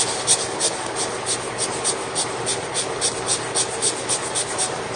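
Small water brush flicking short lines onto watercolour card: faint, quick scratchy brush strokes on the paper, about four a second.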